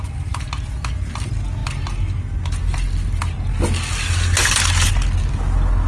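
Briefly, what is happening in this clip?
Toy radio-controlled rock-crawler truck driving, its small electric motor whirring under scattered light clicks.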